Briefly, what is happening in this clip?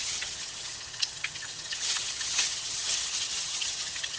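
Pieces of chicken karaage deep-frying in hot oil in a small pot: a dense, steady crackling sizzle with many small pops. This is the first fry of a double fry.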